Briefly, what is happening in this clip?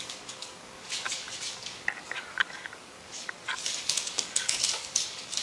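A Pomeranian and a ferret scampering and scrabbling on a hardwood floor, claws clicking and skittering in repeated quick bursts.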